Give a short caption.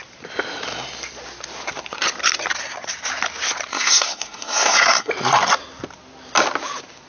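Crinkling and rustling of foil trading-card packs, a cardboard box and cards being handled, with irregular crackles and scattered sharp taps.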